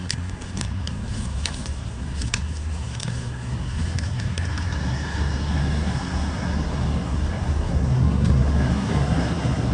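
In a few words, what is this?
window screens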